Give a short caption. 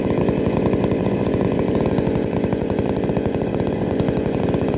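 Old Stihl two-stroke chainsaw engine running steadily at idle, its speed rising slowly from about 2,500 to 3,350 rpm as the idle speed screw is turned in. This is a test of where the centrifugal clutch engages after its worn clutch springs were replaced; it should not engage below about 3,500 rpm.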